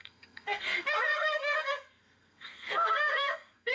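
Women laughing hard in two bursts, one about half a second in and another near two and a half seconds in.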